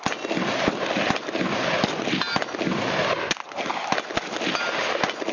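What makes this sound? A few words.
carbine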